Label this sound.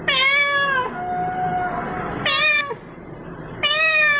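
cat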